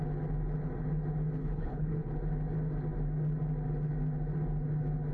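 1959 Daimler Ferret armoured car's Rolls-Royce B60 straight-six petrol engine running steadily as the vehicle drives along, heard from on board.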